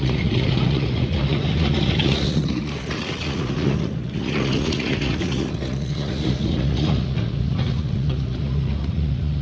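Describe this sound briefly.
A steady low engine hum under continuous wind and surf noise.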